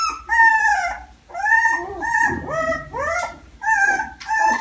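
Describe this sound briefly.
Litter of 24-day-old beagle puppies whining and yelping almost continuously, many short high calls overlapping.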